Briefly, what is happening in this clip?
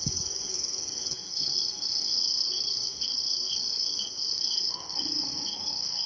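Night insects trilling steadily and high-pitched.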